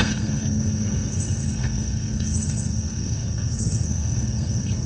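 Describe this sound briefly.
Insects calling steadily in a high-pitched drone.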